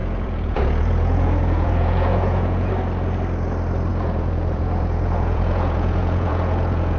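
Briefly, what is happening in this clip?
1948 Ford 8N tractor's four-cylinder engine running steadily while it drives a Woods Dixie Cutter M5 rotary brush cutter through brush.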